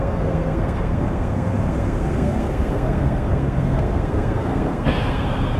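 Steady road-traffic rumble of passing vehicles, with a short higher-pitched sound about five seconds in.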